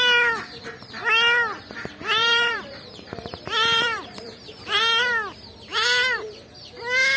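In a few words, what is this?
kitten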